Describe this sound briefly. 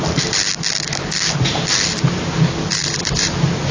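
Scratchy crackling from the volume potentiometer of an xDuoo TA-01 tube headphone amplifier as its knob is turned, coming in repeated bursts over a steady low hum: potentiometer noise.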